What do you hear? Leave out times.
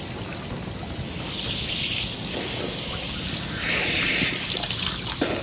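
Water from a shower nozzle on a garden hose spraying over a person's head and body and running down into a small inflatable paddling pool. The spray's hiss swells and eases several times.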